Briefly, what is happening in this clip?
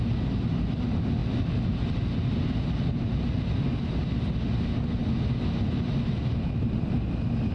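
Cabin noise of a Tokaido Shinkansen bullet train running at speed.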